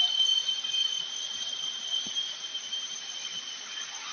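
Steady chorus of forest insects: a continuous high-pitched buzz, with a second, lower steady tone that fades out about three and a half seconds in.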